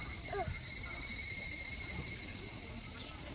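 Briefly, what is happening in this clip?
Steady, high-pitched chorus of insects shrilling.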